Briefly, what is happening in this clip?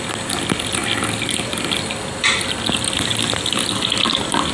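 A hot drink poured from a stainless-steel tumbler into a coconut-husk cup.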